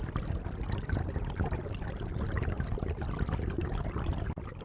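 Water trickling and gurgling: a steady run of many small splashes. It eases off near the end.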